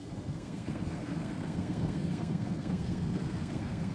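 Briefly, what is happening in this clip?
Automatic car wash running: water spraying and drumming on the car with a deep, steady rumble and scattered ticks of water.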